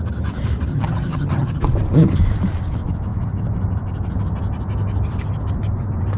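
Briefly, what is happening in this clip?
A dog panting steadily. A couple of short falling vocal sounds and scattered clicks come through.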